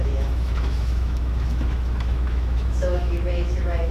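Steady low hum throughout, with a faint hubbub of a room behind it and a voice starting to speak near the end.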